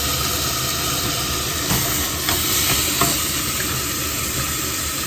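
Meat chops sizzling steadily as they brown in hot oil in a stainless steel pot, with a few sharp clicks of metal tongs handling the meat.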